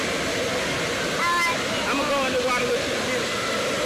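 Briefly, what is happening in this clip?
Steady rush of running and splashing water in a waterpark pool, with voices calling and shouting over it now and then.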